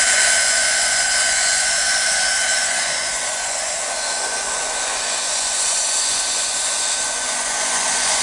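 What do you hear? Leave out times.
Hot-air plastic welding gun blowing steadily as a plastic filler rod is melted into a crack in a motorbike panel.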